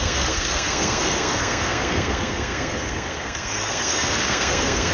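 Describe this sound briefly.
Small sea waves washing against a boulder-lined shore, with wind buffeting the microphone.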